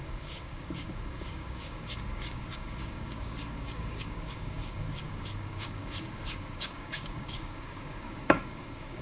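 The threaded aluminium head of a Convoy S2+ flashlight being unscrewed by hand: faint, dry ticks from the threads, several a second, then one sharper click near the end.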